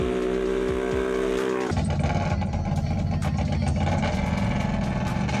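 Quad ATV engines running and revving at a dirt drag-race start line. About two seconds in the sound changes to a deeper, rougher running of engines close by.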